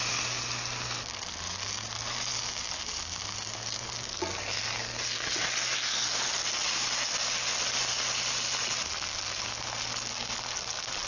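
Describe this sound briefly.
Ribeye steak sizzling in hot oil in a pan, stood on its edge and held against a wooden spatula to sear the side.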